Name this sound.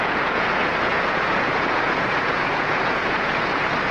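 audience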